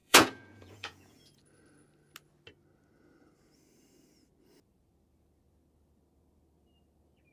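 A single 9mm pistol shot about a third of a second in, fired with a 147-grain Speer Gold Dot hollow-point load at about 1,017 fps, below the speed of sound. A much smaller click follows about a second later, then two light clicks.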